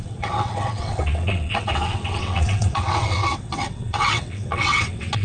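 Kitchen knife scraping chopped baby corn, carrot and green beans off a wooden cutting board into a stainless steel bowl: a series of rasping strokes with pieces dropping into the bowl, and a sharp tap near the end.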